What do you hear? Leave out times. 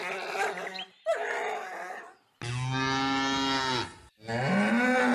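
A cow mooing.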